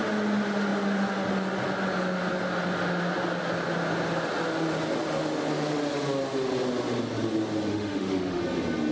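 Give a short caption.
Moscow Metro train pulling into a station: the traction motors' whine falls steadily in pitch as the train brakes, over the rumble of wheels on rail.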